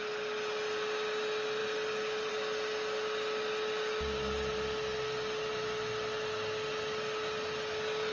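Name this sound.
hand mixer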